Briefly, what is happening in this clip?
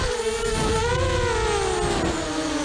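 Thug 180 FPV mini quadcopter's brushless motors whining steadily.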